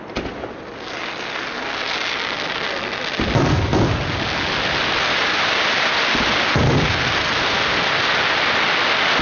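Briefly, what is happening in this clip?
Aerial fireworks shells bursting in a regular sequence.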